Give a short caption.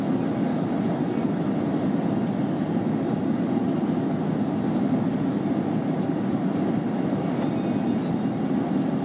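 Steady cabin noise of a jet airliner in flight: the engines and rushing air make an even, dense low rumble that does not change.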